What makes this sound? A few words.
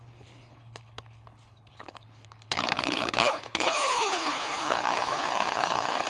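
drill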